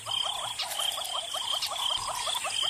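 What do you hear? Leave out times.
A chorus of frogs calling.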